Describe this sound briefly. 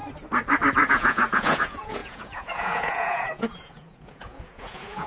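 Chickens clucking and a rooster crowing.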